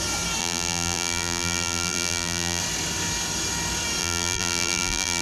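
Electric cup turner's motor running steadily, turning a tumbler, with a high whine made of several steady tones over a low hum.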